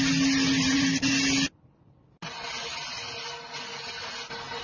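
Hand-held electric spin scrubber running, its motor humming steadily while the spinning brush hisses loudly across a stovetop; it cuts off suddenly after about a second and a half. After a short gap it runs again more quietly with a higher hum, scrubbing a shoe sole under a running tap.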